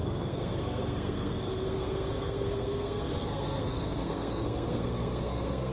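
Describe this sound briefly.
Inside a 2003 New Flyer DE40LF diesel-electric hybrid bus under way: the Cummins ISB six-cylinder diesel and Allison EP40 hybrid drive running, with a steady low rumble and a whine that rises and falls in pitch several times as the bus speeds up and slows.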